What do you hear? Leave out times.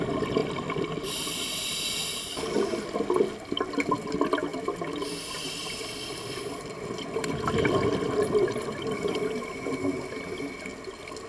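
Scuba diver's breathing through a demand regulator, heard through the underwater camera housing: a short hiss of air on each breath.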